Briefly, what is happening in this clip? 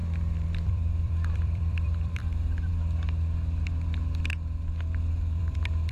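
Outrigger boat's engine running steadily with a constant low drone, with scattered sharp spatters of spray and rain as the boat runs through choppy water.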